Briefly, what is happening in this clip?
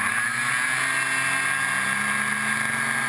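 Snowmobile engine running at a steady speed while riding.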